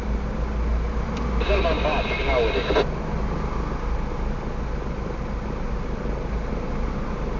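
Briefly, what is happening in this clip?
Low, steady rumble of a car idling in stationary traffic, heard from inside the cabin.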